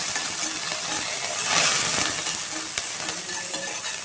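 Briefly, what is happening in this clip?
Hot oil sizzling in a stainless steel kadai as curry leaves and mustard seeds fry, while a metal spoon stirs through them.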